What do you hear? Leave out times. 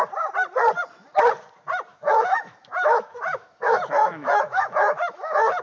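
A pack of Parker hog dogs baying a hog.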